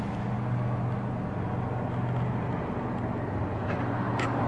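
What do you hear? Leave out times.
Traffic noise from passing vehicles.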